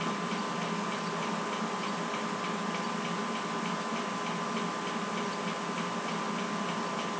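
Steady background hum and hiss with faint, regular ticking.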